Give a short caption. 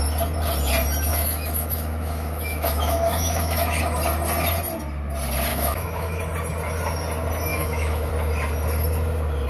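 Crawler bulldozer's diesel engine running steadily under load as it pushes dirt and stone, with its steel tracks squealing and rattling.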